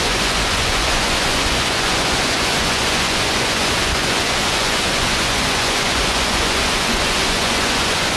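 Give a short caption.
Steady rushing of a river waterfall and the rapids below it, an even white-noise roar with no breaks.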